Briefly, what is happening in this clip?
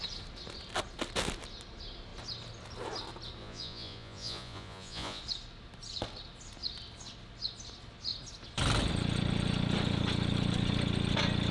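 A few sharp knocks and clicks with faint bird chirps.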